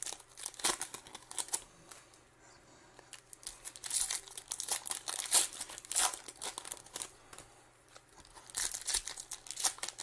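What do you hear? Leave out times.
Foil wrappers of 2021 Panini Mosaic Quick Pitch baseball card packs being torn open and crinkled by hand, in irregular rustling, crackling bouts.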